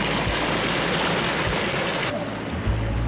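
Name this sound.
creek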